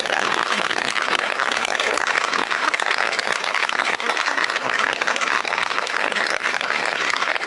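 Large crowd applauding with dense, steady clapping.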